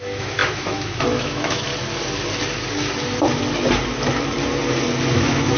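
Chopped onions sizzling in hot oil in a wok, with a spatula stirring and scraping against the pan, knocking on it several times.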